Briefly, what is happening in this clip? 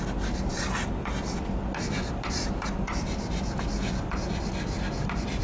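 Chalk writing on a chalkboard: a string of faint, irregular taps and short scrapes as letters are written, over a low steady background hum.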